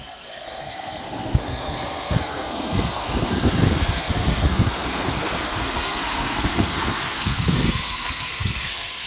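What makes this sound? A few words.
wind noise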